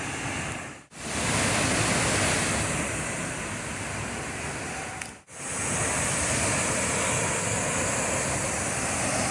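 Steady rushing of a waterfall, cut off briefly three times where the footage is edited.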